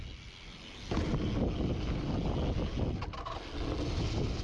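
BMX tyres rolling over packed dirt, with wind buffeting the microphone. The rolling noise falls away while the bike is airborne over a jump and comes back abruptly with the landing about a second in. There is a shorter lull a little past three seconds, then rolling again through a berm.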